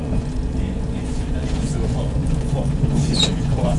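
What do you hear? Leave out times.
Interior running noise of a JR 183 series electric train under way.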